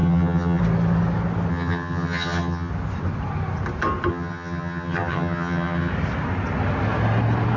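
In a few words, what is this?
vehicle engine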